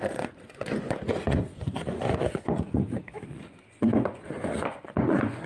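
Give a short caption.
A small cardboard smartwatch box being opened and unpacked by hand: irregular knocks and thunks as the box and lid are handled and set down, with rustling of the paper wrapping around the watch.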